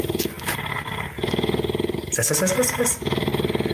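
A large cat purring close by, in runs of fast, even pulses broken by short pauses. A brief call cuts in about two and a half seconds in.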